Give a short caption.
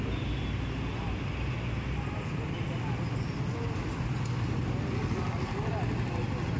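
Steady road traffic noise with a low engine hum from vehicles running close by, under indistinct voices talking.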